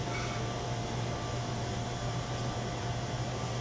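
Steady machine hum: a constant low drone and a faint steady whine over an even hiss, with no change in level.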